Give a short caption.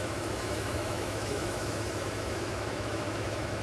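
Large stainless-steel pot of water at a rolling boil, a steady rushing bubbling noise with a steady low hum underneath.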